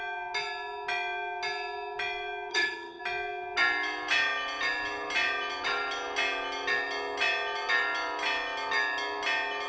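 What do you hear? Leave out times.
Church bells ringing.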